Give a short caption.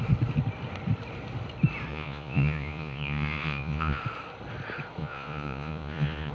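Wind buffeting the microphone and tyre rumble from a bicycle riding on a wet paved road, with a few sharp knocks from bumps.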